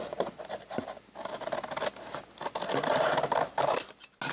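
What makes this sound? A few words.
paper rubbing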